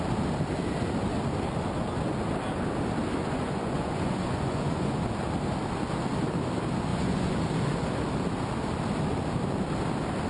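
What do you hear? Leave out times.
Loud, steady wind rushing over the microphone of a camera on a hang glider's wing in flight.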